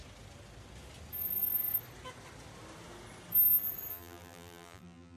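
Steady low rumble of road traffic and running vehicle engines, with a short louder burst about three and a half seconds in.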